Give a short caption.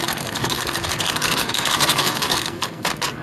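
Plastic food packet crinkling and rustling as flour is shaken out of it into a steel bowl.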